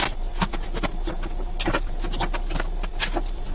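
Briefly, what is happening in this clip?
Irregular clicks, taps and clatter of plastic router and modem casings and hand tools being handled as the devices are pried apart and disassembled, over a steady low hum.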